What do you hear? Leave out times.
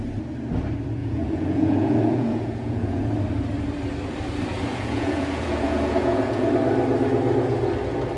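Ford 5.0 Coyote V8, taken from an F-150 and swapped into a 2005–2010 Mustang GT, running as the car drives up and pulls in close.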